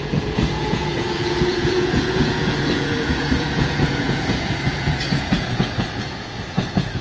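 Indian Railways EMU local train passing close, its wheels clacking over the rail joints above a steady low hum. The sound falls away over the last second or so as the end coaches go by.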